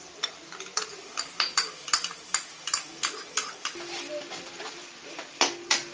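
Metal spoon clinking and scraping against a ceramic bowl as thick ketchup is scraped out, then a perforated metal ladle stirring sauce in an aluminium kadai, with a light sizzle. Sharp clicks come two or three a second, and a faint steady hum comes in about three and a half seconds in.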